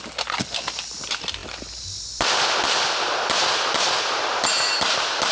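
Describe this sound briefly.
Insects buzzing.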